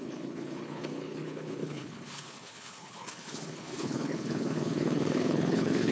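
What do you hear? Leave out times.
Motorcycles riding past one after another, their engines growing louder as they approach.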